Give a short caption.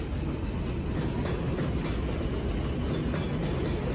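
R142 subway train pulling out and gathering speed, starting with a faint electric motor whine.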